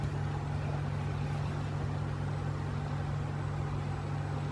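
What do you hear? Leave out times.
A steady low mechanical hum, unchanging throughout.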